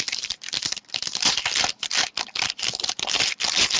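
Trading cards and their packaging being handled, a quick irregular run of scratchy rustling and crinkling several times a second.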